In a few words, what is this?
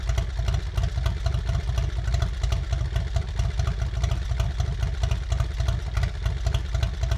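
motorcycle engine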